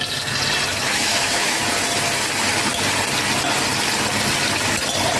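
Yogurt-marinated chicken sizzling steadily in hot oil as it is scraped from a bowl into a wok.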